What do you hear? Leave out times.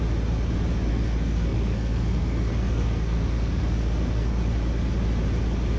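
Cessna 152's four-cylinder Lycoming engine and propeller running steadily in flight, heard inside the cabin together with a steady rushing noise.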